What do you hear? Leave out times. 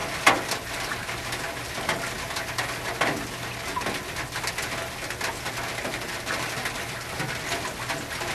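Rain falling on a tin roof: a steady hiss with heavier drops striking the metal at irregular moments, and a bird cooing in the background.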